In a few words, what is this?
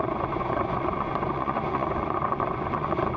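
car wind noise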